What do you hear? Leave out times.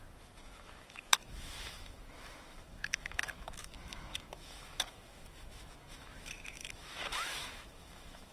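Eggs being cracked with a small knife and broken into a camping pan.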